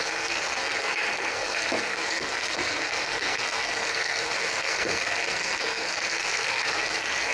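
Crushed turkey berries sizzling steadily in plenty of hot sesame oil in a steel kadai, being fried until soft and turning white. A metal spoon stirring them clicks against the pan a few times.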